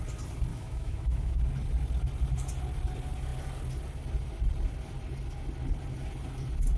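Low, steady engine and road rumble inside the cab of an old Suzuki Carry 1.0 pickup under way, with its four-cylinder engine running at a cruise. The loudness swells unevenly in small surges.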